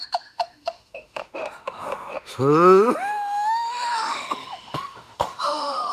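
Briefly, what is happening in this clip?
A person laughing hard in short gasps.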